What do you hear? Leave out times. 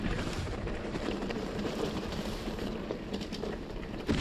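Mountain bike rolling down a rough dirt and stone trail.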